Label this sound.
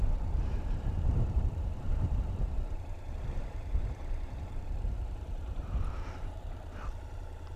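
motorcycle engine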